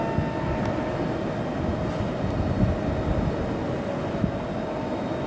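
Steady rumbling railway station platform ambience with a faint held whine.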